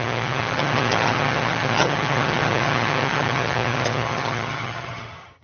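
Steady hum and hiss of a ventilation fan, with a single light click about one and a half seconds in; the sound fades out just before the end.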